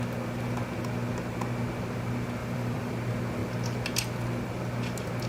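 A few faint clicks and small handling noises from plastic cable connectors and stepper-motor wires being plugged into circuit boards, the sharpest about three and a half seconds in, over a steady low hum.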